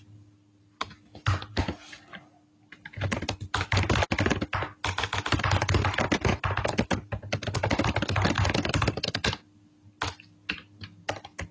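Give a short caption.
Typing on a computer keyboard: a few scattered keystrokes.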